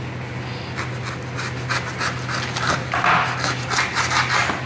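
A kitchen knife sawing through the thick rind of a vadukappuli (wild lemon) on a plastic cutting board, in short rasping strokes that grow louder, with one sharp knock a little past three seconds in.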